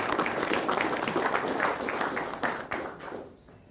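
Audience applauding, the clapping dying away about three and a half seconds in.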